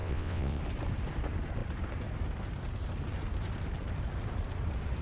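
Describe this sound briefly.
Deep, continuous rumble of a large explosion and its billowing smoke and debris.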